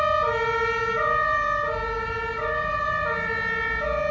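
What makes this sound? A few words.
siren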